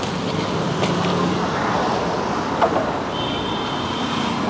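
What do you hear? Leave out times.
Roadside street noise: steady traffic.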